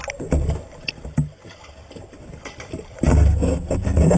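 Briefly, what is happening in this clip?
Water sloshing and gurgling around a camera held just below the surface, heard muffled.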